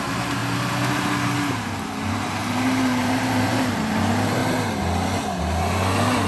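WWII-style jeep engine working hard as the jeep climbs a steep, rough dirt slope, its revs rising and falling repeatedly as the driver works the throttle over the bumps.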